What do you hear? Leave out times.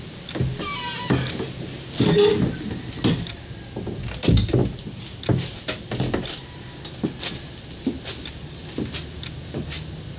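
Scattered soft knocks and clicks in a quiet room.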